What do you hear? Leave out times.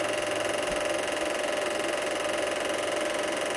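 Super 8 film projector running: a steady mechanical whir with a constant high hum, unchanging throughout.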